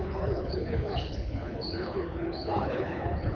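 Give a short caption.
Volleyballs being hit and bouncing off a hardwood gym floor in an echoing gymnasium, with scattered sharp smacks, short high squeaks, and a running chatter of players' voices.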